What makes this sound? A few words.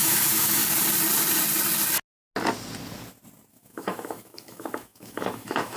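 shower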